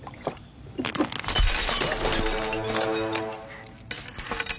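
Glass shattering: a sudden crash with a heavy thump, then ringing that fades over about two seconds, and a few small clinks near the end.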